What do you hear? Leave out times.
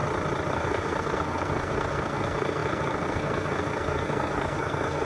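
Large battery-powered RC tractor truck's sound unit playing a heavy diesel truck engine running steadily at idle. A few turbo-style whistles fall in pitch.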